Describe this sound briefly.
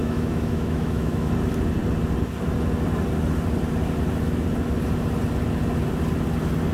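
A boat's engine running with a steady hum, with water rushing past the hull as the boat crosses choppy river waves.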